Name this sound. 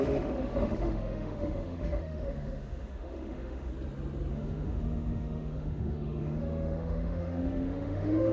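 car engine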